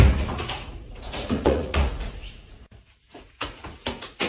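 Heavy thumps of someone running across a wooden floor, then knocks and clicks of a door being opened near the end.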